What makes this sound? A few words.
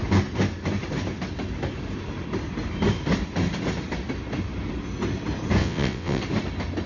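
freight train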